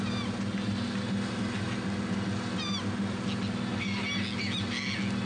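Seabirds crying in short, bending calls over the steady low hum of a boat engine, with a flurry of calls about three and a half to four and a half seconds in.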